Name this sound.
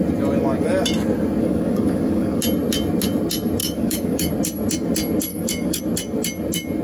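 hammer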